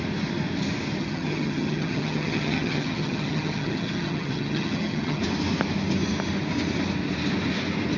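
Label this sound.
freight train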